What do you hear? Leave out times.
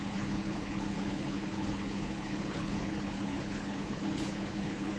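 Steady hum of a kitchen appliance's motor running, with an even low tone that does not change.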